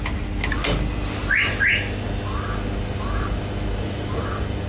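A sharp click about a second in as the clamp meter's jaws close around the cable, then two short rising chirps and a few fainter ones, over a low steady hum.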